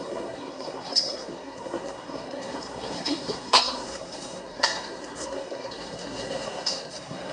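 Caterpillar crawler excavator running with a steady hum, with several sharp metallic clanks from its steel tracks and parts.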